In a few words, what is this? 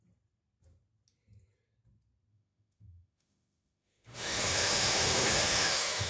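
hammer and drill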